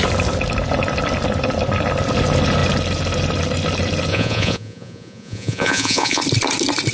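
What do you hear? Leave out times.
Oil sizzling in a clay pot as cumin seeds fry, with clicks of a spoon stirring.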